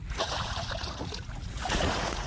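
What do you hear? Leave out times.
Water splashing in two spells as a hooked smallmouth bass thrashes at the surface beside the boat while being landed.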